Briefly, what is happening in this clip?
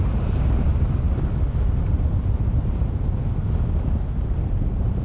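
Steady wind buffeting on the microphone of a camera mounted on a moving car, a low rumble mixed with road noise as the car drives along.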